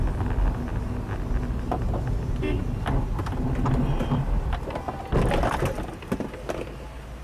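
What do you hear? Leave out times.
Steady road and engine noise inside a moving car.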